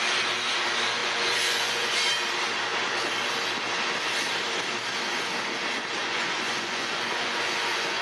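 Loaded coal hopper cars of a freight train rolling past, a steady rumble and rattle of steel wheels on rail.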